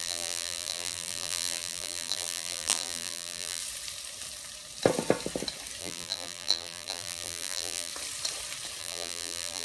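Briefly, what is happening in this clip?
Corn kernels and diced carrot sizzling as they stir-fry in a wok over a gas burner.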